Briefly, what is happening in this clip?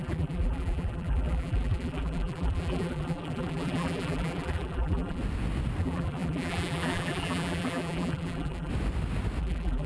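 Wind buffeting the microphone of an action camera held out on a pole during a fast ski descent.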